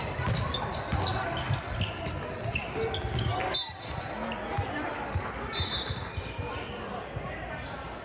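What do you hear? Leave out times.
Basketball game in a large gym: a basketball bouncing on the hardwood court with many short knocks, under indistinct shouts and chatter from players and spectators, echoing in the hall.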